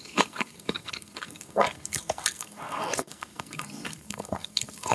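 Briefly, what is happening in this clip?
Close-miked eating sounds: kongguksu (soy-milk noodles) slurped up from the bowl and chewed, with many wet mouth clicks and smacks. A few longer slurps stand out.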